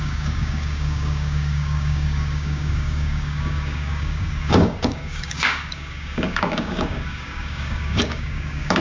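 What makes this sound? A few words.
kayak hull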